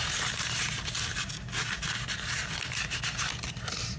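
Paper banknotes rustling and crinkling as they are handled and slipped into a paper cash envelope, with many short light crackles and clicks.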